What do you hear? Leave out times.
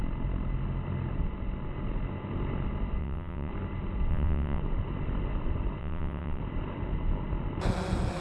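Quadcopter's electric motors and propellers running in flight, heard from the onboard camera: a steady multi-tone hum whose pitch wavers as the motors change speed, with low wind rumble.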